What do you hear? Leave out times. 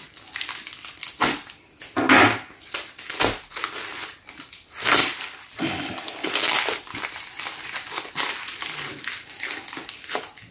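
Plastic mailer bag and packing tape crinkling and tearing in irregular bursts as a tube-shaped parcel is sliced with a knife and the wrapping pulled off, with a few short sharp rips.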